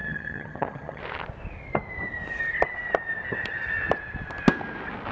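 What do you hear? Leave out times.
Fireworks going off all around, with frequent sharp bangs and pops. Two long whistles fall slowly in pitch, one after the other, and a brief hiss comes between them.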